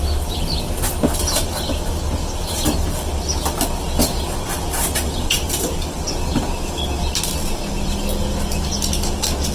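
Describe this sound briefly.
Pet budgerigars making faint, scattered short chirps and small clicks, over a low steady hum.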